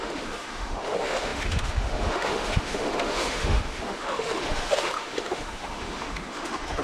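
Flowing river water rushing and splashing, with irregular low gusts of wind buffeting the microphone.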